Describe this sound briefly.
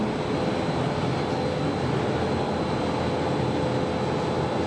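Needle-punching nonwoven machine running steadily: a loud, continuous mechanical drone of the needle loom, with a faint steady whine over it.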